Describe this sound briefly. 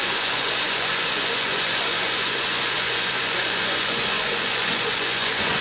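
Steam locomotive rumbling with occasional clanks as it stands on a moving turntable.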